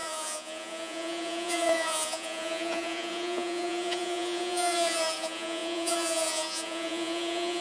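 Handheld wood router motor spinning at a steady speed, a constant pitched tone, with four short bursts of cutting noise as the bit bites into wood.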